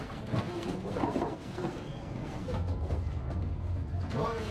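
Riders' voices chattering in the dark ride vehicle. A low rumble sits under them from about two and a half to four seconds in.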